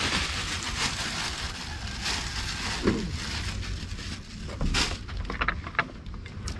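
A plastic bag rustles for about three seconds. Then come a few light clicks and rustles as green chillies are handled on a glass plate.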